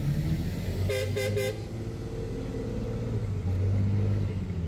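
Low, steady engine rumble of an 8x8 Mercedes-Benz trial truck working over rough ground, swelling a little about four seconds in. A vehicle horn gives three quick toots about a second in.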